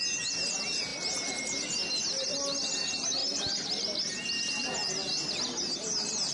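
A dense chorus of many white-eyes (pleci) singing at once, rapid high twittering without a break. Beneath it runs a murmur of crowd voices, and a few long steady whistled notes come and go.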